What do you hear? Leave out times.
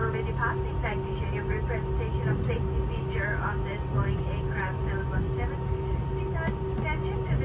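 Steady cabin hum of a Boeing 717-200 parked at the gate, a low drone with two constant whining tones, under indistinct murmuring voices of people in the cabin.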